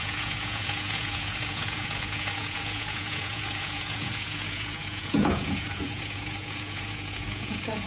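Sliced potatoes frying in oil in a pan, a steady sizzle, with one sharp knock a little past the middle.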